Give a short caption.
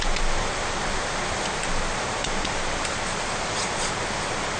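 Steady rushing water noise, with light clicks and rustles of small items being handled.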